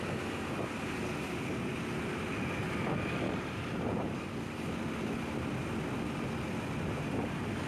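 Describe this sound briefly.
Wind buffeting the microphone of a moving motorcycle, with the motorcycle's engine and the surrounding traffic running underneath.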